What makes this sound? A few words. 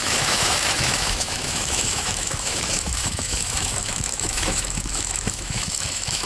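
crinkling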